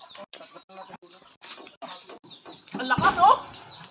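Chickens clucking: a run of short, faint clucks, then a louder, longer call about three seconds in.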